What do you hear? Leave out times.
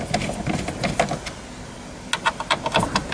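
Scattered small clicks and scrapes of a Torx T20 screwdriver turning out the screws that hold a car radio head unit in the dashboard.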